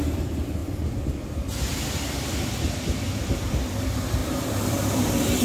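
Z2N double-deck electric multiple unit running along the platform: a steady low rumble of wheels on rail, with a humming motor tone that fades soon after the start and returns about four and a half seconds in.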